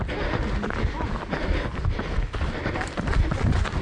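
A runner's footfalls on a worn tarmac lane, a steady string of short impacts at running pace.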